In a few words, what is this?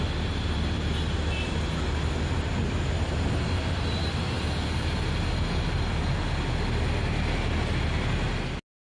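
bus engine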